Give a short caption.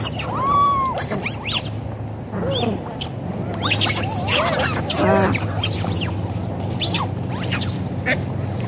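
A troop of long-tailed macaques making short high squeaks and chirps. Each call rises and falls, and they come scattered all through, among brief clicks.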